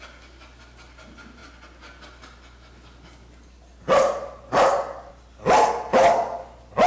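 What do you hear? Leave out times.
A man imitating a dog with his voice: quiet, quick panting.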